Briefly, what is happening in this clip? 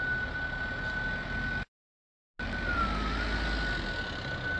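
Emergency vehicle siren.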